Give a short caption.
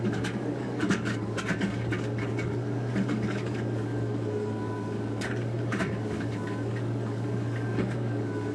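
Komatsu PC130F excavator's diesel engine running steadily under load while the bucket digs a ditch, with scattered clicks and knocks from the bucket and soil throughout.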